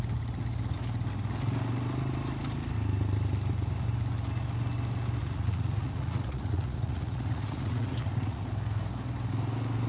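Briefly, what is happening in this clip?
ATV engine running at a steady pace while driving over rough dirt ground.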